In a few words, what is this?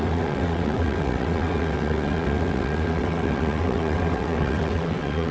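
machine hum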